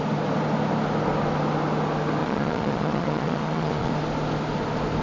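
Diesel train engine running steadily with a constant low hum and an even rumble.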